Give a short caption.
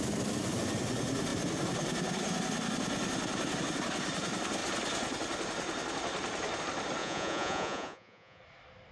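Boeing CH-47 Chinook tandem-rotor helicopter flying low overhead: rapid rotor-blade chop with a high turbine whine.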